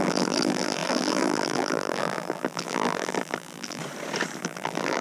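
Wind rushing and rumbling on the camera microphone for the first couple of seconds, then scattered sharp clicks and knocks of ski gear being handled on the snow.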